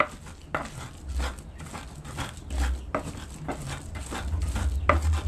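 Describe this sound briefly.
Pestle grinding chili spice paste by hand in a cobek mortar, scraping and knocking against the bowl.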